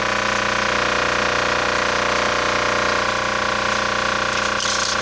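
Steady mechanical hum of a running motor, with a brief splash of water near the end.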